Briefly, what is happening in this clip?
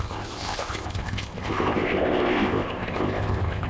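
Shallow river water splashing and trickling close around a wading angler, with a steady low rumble underneath.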